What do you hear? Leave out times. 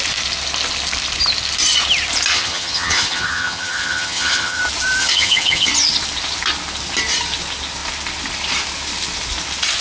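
Oil and sliced onions with chillies sizzling and frying in a large iron kadai over a wood fire, with the clicks and scrapes of a metal slotted spoon stirring them. Birds chirp and trill in the background.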